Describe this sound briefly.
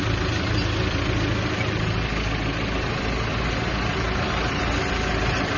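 Shacman H3000 dump truck's diesel engine running while the hydraulic tipper raises the loaded bed.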